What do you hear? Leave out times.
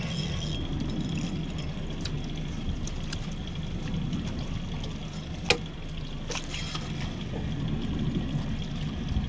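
Water slapping and trickling against a small boat's hull.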